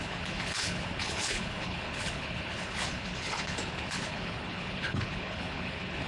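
Yellow paper envelope being handled and torn open, a few short dry crinkles of paper, then a hard plastic card holder set down on the table with a single knock a little after four and a half seconds in.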